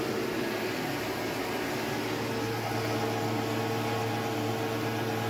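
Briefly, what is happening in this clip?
Tractor engine running steadily under load, heard from inside the cab while it pulls a rotary seedbed harrow through field soil.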